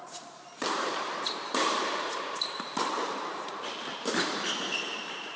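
Tennis ball being struck by rackets and bouncing on an indoor hard court during a rally. The loudest hit, the serve, comes about half a second in, then further sharp hits and bounces follow about a second apart, each echoing in the hall. Short high shoe squeaks come in between.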